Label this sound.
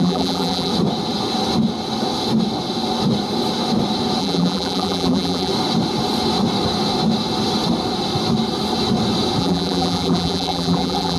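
steam locomotive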